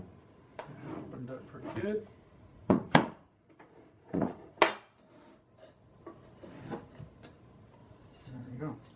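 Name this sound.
chisel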